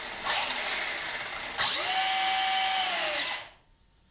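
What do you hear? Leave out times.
ARRMA Typhon 6S BLX RC buggy's brushless motor and four-wheel-drive drivetrain spinning the wheels in the air on a stand under throttle blips.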